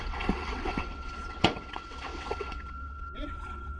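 Water splashing and sloshing as a person swims through a shallow pond, with one sharp slap about one and a half seconds in.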